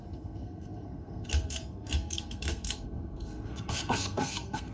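1995 Hunter Infiniti ceiling fan running with a low steady sound, over which come sharp clicks and knocks: three about one and a half to two and a half seconds in, then a quick cluster of clicks and rattles about three and a half to four and a half seconds in.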